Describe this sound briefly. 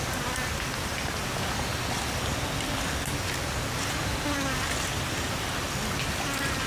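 A fly buzzing steadily close by, with a few faint clicks.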